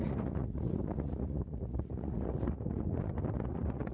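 Strong wind buffeting the microphone in a snowstorm, a loud, uneven low rumble.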